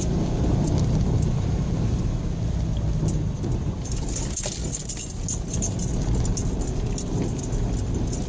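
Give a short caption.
Cabin noise of a 2014 Subaru XV Crosstrek driving on a rough dirt road: a steady low rumble of its flat-four engine and tyres, with repeated bursts of light rattling and clicking as the car is shaken over the ruts.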